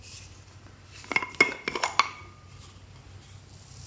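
A quick run of about five sharp, ringing clinks as a small container with a metal rim is opened and handled over a glass dish. Near the end, a soft steady hiss begins as small beads start pouring from it into the glass dish.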